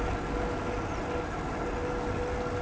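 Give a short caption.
Wind and road rumble while riding a bicycle.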